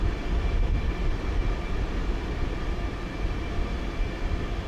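Steady low rumble with a faint, steady high-pitched whine above it: the background noise along an open-cut subway line while no train passes.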